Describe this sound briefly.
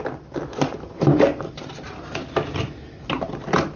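Hands handling a cardboard box and a plastic sleeve: irregular rustling, crinkling and light knocks of packaging.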